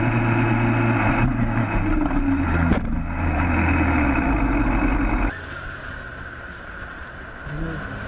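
Sportbike engine running hard from the rider's seat, with brief breaks in the engine note about one and two and a half seconds in. After a cut about halfway, a quieter motorcycle engine is heard with wind on the microphone while filtering through traffic, its pitch rising in two short blips near the end.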